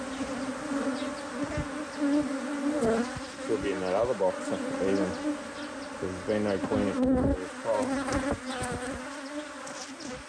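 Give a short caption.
Honey bees buzzing in a dense steady drone around an opened hive, with single bees passing close and their pitch rising and falling. The colony is agitated and defensive.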